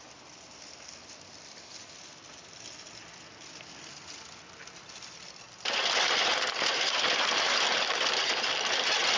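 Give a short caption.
Motor-driven kinetic sculpture rattling: small motors shake its many hanging green plastic pieces in a loud, dense, continuous clatter.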